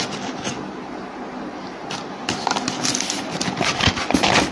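Paper and plastic gift wrapping being handled, rustling and crinkling. Quiet for the first couple of seconds, then a run of short sharp crackles that grows busier toward the end.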